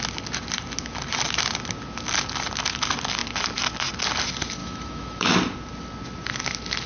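A small plastic bag of white seed beads crinkling, with the beads clicking against each other as fingers squeeze and roll the bag. About five and a half seconds in there is one loud, sharp snap.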